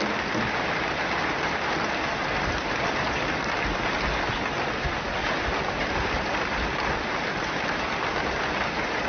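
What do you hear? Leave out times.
Heavy rain pouring steadily, as a dense hiss.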